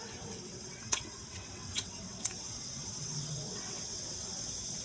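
Steady hiss and sizzle from an aluminium pressure cooker heating on a gas burner, with three sharp clicks in the first half.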